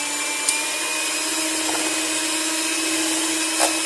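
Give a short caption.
Handheld electric mixer whipping liquid cream to a foam in a plastic bowl.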